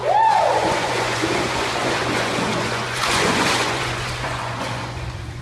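A husky leaping into an indoor pool and swimming, water splashing and churning steadily. A short call that rises and falls comes right at the start, and a single sharp smack about three seconds in.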